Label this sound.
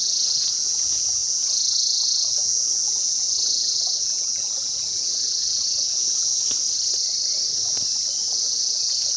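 insects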